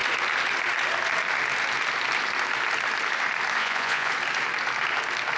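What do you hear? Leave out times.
Congregation and choir applauding.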